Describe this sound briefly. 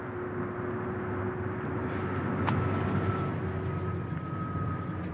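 A car driving slowly past on wet pavement.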